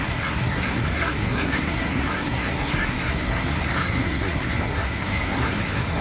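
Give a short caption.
A flock of Aleutian cackling geese giving many short, high honking calls, faint and overlapping.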